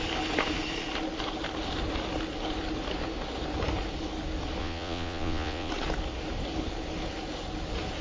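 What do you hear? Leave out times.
Gravel bike rolling at speed: tyres crunching and rattling over the gravel road with wind buffeting the bike-mounted microphone, under a steady hum.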